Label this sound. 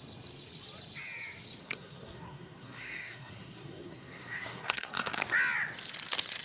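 plastic bag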